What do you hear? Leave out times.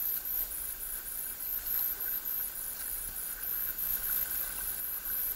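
Tandem kayak being paddled over calm sea: soft paddle strokes and water washing along the hull, over a steady hiss and a faint high-pitched fluttering whine.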